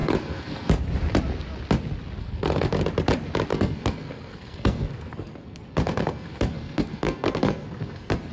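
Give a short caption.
Fireworks display: aerial shells bursting one after another, a near-continuous run of sharp bangs and crackles in dense clusters.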